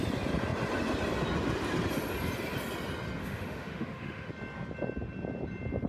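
Freight hopper cars rolling past close by, wheels clattering over the rail joints. About three and a half seconds in, the sound drops to a level-crossing warning bell ringing steadily while the last cars clear the crossing, with scattered wheel knocks.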